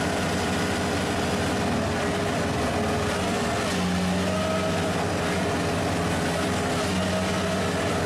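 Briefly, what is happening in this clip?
Engines of a tracked rice cart stuck in mud and the harvester towing it by chain.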